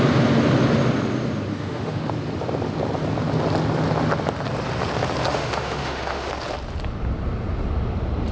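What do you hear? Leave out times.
Lexus GX460 SUV with its V8 engine running as it drives off, engine and road noise at a steady level.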